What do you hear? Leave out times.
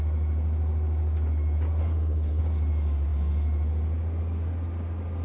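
Daewoo excavator's diesel engine running steadily at working speed, heard from the operator's seat, with a deep steady hum and a thin whine from the hydraulics.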